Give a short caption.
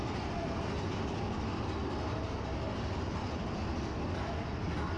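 Mine-train roller coaster running along its track: a loud, steady rumble of the cars' wheels on the rails.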